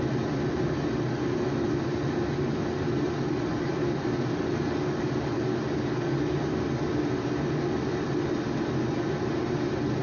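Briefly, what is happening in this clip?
Metal lathe running under power, taking a light finishing cut on a 1018 steel part: a steady mechanical hum.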